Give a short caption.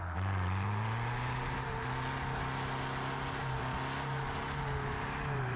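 Mitsubishi Pajero engine revving hard under load as it tries to climb through deep snow, tyres spinning and throwing snow.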